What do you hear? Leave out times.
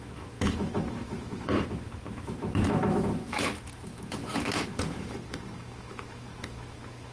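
A small screwdriver prying and scraping at the chassis and plastic base of a 1:64 die-cast toy car, giving a handful of sharp clicks and short scrapes.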